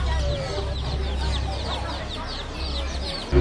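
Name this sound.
bird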